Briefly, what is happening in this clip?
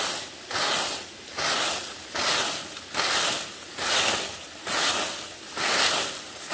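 Broom made of bundled dry grass sweeping packed dirt ground.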